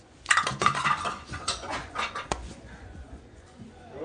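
Clatter of small hard objects being handled on a table: a quick run of clicks and knocks starting about half a second in, then scattered clicks with one sharp click about two and a half seconds in.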